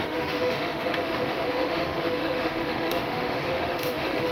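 Steady mechanical hum with two steady whining tones, with a few faint clicks of someone eating French fries.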